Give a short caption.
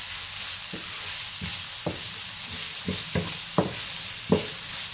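Diced beetroot sizzling steadily in a non-stick frying pan, stirred with a wooden spoon that knocks against the pan many times.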